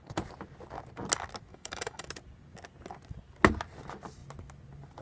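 A hand handling a cardboard retail box: scattered light taps and rustles, with one sharper click a little under three and a half seconds in.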